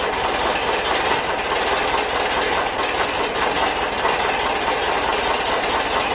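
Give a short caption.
Air-cooled Volkswagen flat-four engine idling steadily.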